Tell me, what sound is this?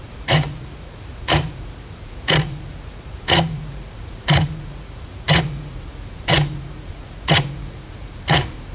Sound effects > Objects / House appliances
Date YMD : 2025 July 12 Location : Albi 81000 Tarn Occitanie France. Sennheiser MKE600 P48, no filter. Weather : Processing : Trimmed in Audacity.